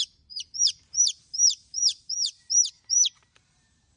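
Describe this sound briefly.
Young chicks peeping.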